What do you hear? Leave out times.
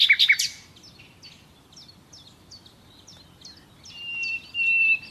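Common nightingale singing.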